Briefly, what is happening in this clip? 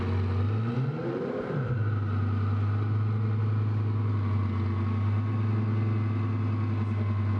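Twin-turbocharged V10 of a 2008 Lamborghini Gallardo Superleggera idling through its exhaust.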